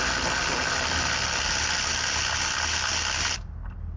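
A power wrench running steadily as it backs out one of the fuse box's mounting bolts, then cutting off suddenly about three and a half seconds in.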